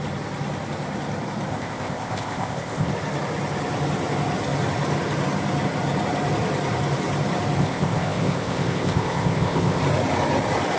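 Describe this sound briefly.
Rostselmash 460 tractor's diesel engine idling steadily, heard close to the engine.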